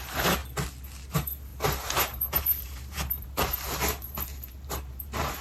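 Footsteps of block-heeled rubber jelly slide sandals (Steve Madden Harlin) on artificial turf: soft crunching, scuffing steps, about two a second.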